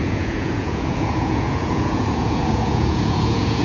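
Road traffic on a multi-lane city boulevard: a steady rumble of passing vehicles, growing slightly louder toward the end.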